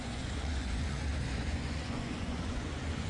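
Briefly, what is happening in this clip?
Steady hiss of rain on a city street.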